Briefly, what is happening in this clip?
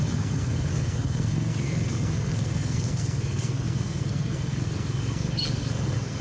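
Steady low rumble like a running engine or nearby traffic.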